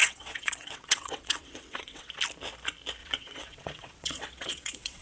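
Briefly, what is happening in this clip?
Close-miked eating: steady chewing and mouth clicks.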